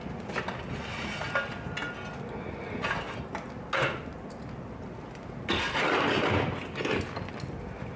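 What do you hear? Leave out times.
Iron fire shovel and tongs clinking and scraping against cast-iron Dutch ovens and the brick hearth as hot coals are shoveled onto the oven lids.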